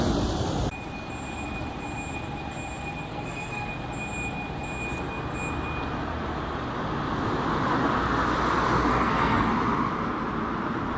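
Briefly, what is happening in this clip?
Diesel single-deck bus engines running in a bus station, in several short takes joined by sudden cuts.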